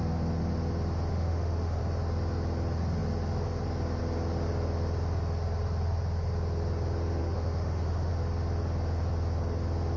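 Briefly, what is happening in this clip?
Cessna 150's four-cylinder Continental O-200 engine and propeller droning steadily in flight, heard from inside the cockpit.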